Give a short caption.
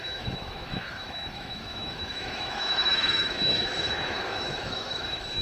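Kawasaki T-4 jet trainer's twin F3 turbofan engines running at taxi power, a steady high whine over a broad rush.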